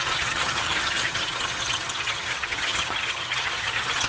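Pieces of frog leg meat sizzling and crackling in hot oil in a frying pan as more are dropped in with tongs. It is a steady, dense crackle full of tiny pops.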